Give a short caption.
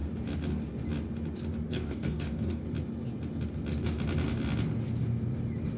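Alsthom TFS tram running along its track, heard from inside the passenger saloon: a steady low rumble with a steady hum, and a few sharp clicks.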